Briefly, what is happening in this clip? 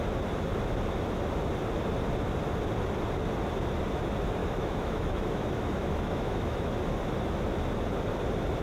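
A steady, unbroken rushing noise, fullest in the lower middle, with no distinct events in it.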